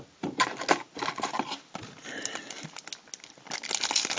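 Baseball card pack wrapper crinkling and tearing open, with short rustles and clicks of cards being handled; the crinkling is densest and loudest near the end.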